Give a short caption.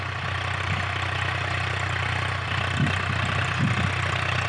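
Tractor's diesel engine running steadily.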